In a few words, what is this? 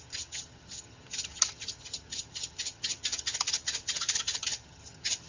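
sprinkles shaker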